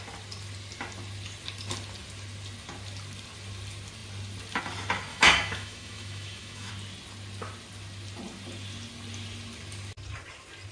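Vegetables sizzling in hot oil in a pressure cooker, with scattered light knocks as cauliflower florets are dropped in, the sharpest about five seconds in. A steady low hum runs underneath.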